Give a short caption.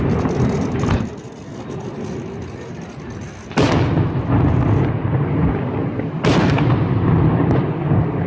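Aerial firework shells bursting.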